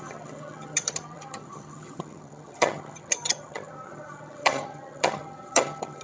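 A spanner clicking and clinking on the nut and steel magneto rotor of a Honda CD70 engine as the rotor is tightened back onto the crankshaft: irregular sharp metallic clicks, some with a short ring.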